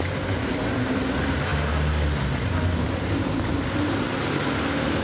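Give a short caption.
A motor vehicle's engine running on a city street, a steady low hum over traffic noise.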